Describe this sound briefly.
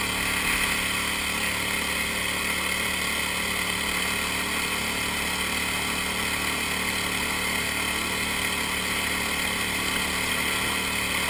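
A duck boat's outboard motor runs steadily at speed, giving an even engine drone.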